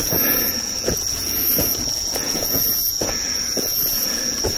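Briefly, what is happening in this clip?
Footsteps on a forest path through undergrowth at an uneven walking pace, over night insects singing.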